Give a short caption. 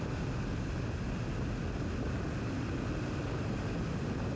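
BMW E30 drift car with an M20 inline-six, driven at speed on track and heard through a GoPro mounted outside on the car. Engine and wind noise blend into a steady, loud rushing sound with no clear pitch.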